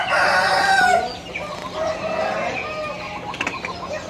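A rooster crowing, the crow ending about a second in, followed by fainter chicken calls.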